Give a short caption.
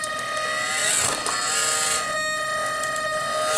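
Electric drive motor and speed controller of a 1/18 scale Eazy RC Patriot crawler whining steadily on the table, the throttle trim set off neutral so the motor drive buzzes without throttle input.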